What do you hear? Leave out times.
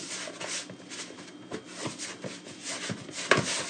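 Hands kneading flour dough in a plastic tub.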